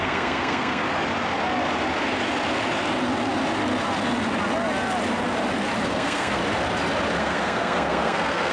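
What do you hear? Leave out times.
A field of IMCA Hobby Stock race cars running together on a dirt oval, their engines blending into one steady drone with faint rises and falls in pitch.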